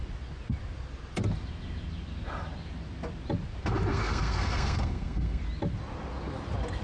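Car ignition key clicking twice, then the starter motor cranks for about a second and stops without the engine catching. The car has run out of fuel.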